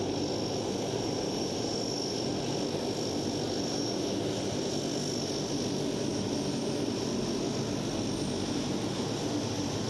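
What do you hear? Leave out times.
Lockheed C-130 Hercules' four Allison T56 turboprop engines running as it taxis: a steady propeller drone with a high turbine whine over it.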